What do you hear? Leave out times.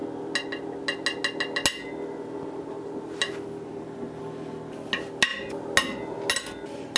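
Hand tools on a Honda R18 engine's cylinder head as its head bolts come out: quick runs of metallic clicks like a ratchet.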